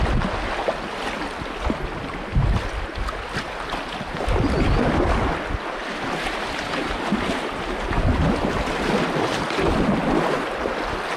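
Fast river current rushing and splashing around a packraft, with paddle strokes in the water. Irregular low rumbles of wind buffet the microphone.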